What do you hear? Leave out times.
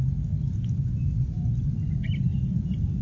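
Steady low rumble, with a few faint short high chirps scattered through it.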